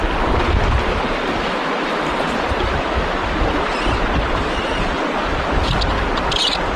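Shallow mountain creek running over rocks: a steady rush of water, with wind buffeting the microphone in uneven gusts. A few short high clicks come near the end.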